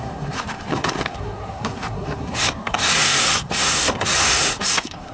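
Intex high-output hand pump being worked to inflate an inflatable boat. A few knocks and clicks of handling come first, then from about halfway through, about three loud whooshes of air rush through the pump and hose as the handle strokes.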